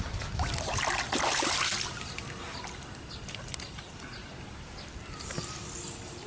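A hooked fish thrashing and splashing at the water's surface, loudest for about a second early on, then quieter with a few faint ticks as it is lifted out of the pond.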